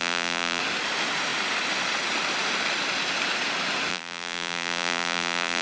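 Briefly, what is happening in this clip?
Butakovsky waterfall's falling water: a steady rushing hiss that dips briefly a few times.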